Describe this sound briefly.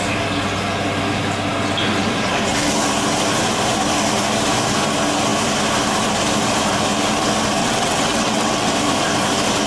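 Water rushing into a Beko front-loading washing machine as it fills, with the detergent drawer left open.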